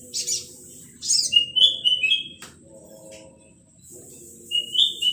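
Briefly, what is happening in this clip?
Young male olive-backed sunbird (sriganti) singing.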